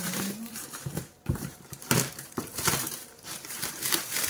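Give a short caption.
Plastic wrapping on a parcel crinkling and rustling as it is handled and cut open with scissors, with irregular sharp crackles.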